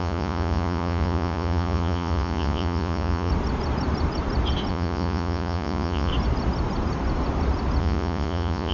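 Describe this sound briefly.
Outdoor riverside ambience.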